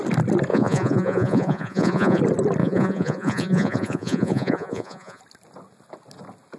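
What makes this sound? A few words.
water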